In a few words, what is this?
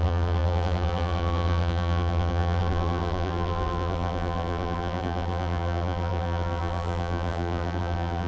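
washing machine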